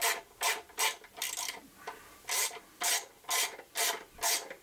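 Hand ratchet wrench run down on intake manifold bolts, each swing of the handle giving a rasping run of pawl clicks, about two to three strokes a second. There is a brief pause about two seconds in.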